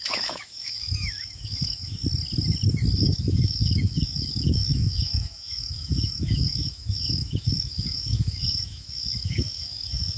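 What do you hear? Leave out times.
Insects, cricket-like, chirping in a steady high pulsing trill.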